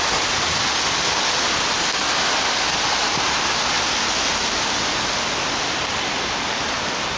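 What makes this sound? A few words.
rain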